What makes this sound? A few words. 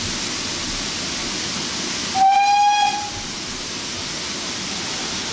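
steam locomotive whistle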